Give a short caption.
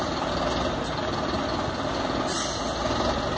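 Mercedes-Benz diesel city bus pulling away and driving past close by.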